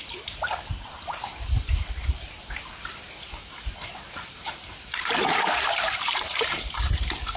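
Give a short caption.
Hands washing raw pig intestines in river water, with intermittent splashing and sloshing.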